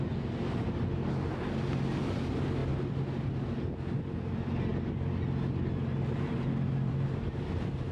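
A boat's engine running with a steady low drone, mixed with wind buffeting the microphone and the rush of water.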